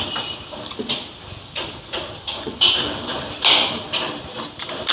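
Scattered plastic clicks and knocks as a black lid is pressed and twisted onto a steel mixer-grinder jar and the jar is set on its motor base. Right at the end the mixer grinder switches on loudly, grinding dry-roasted whole spices and dried red chillies.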